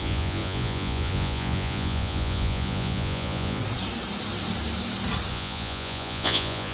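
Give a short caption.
Wheat-flour gulab jamun dough balls deep-frying in oil in an iron kadai over low heat: a steady, soft sizzle and bubbling. Two brief sharp knocks cut through it.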